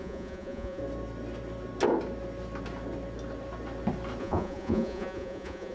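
Objects being knocked about in a room: one loud sharp bang a little over one and a half seconds in, then three lighter knocks a couple of seconds later, over a steady low hum with faint held tones.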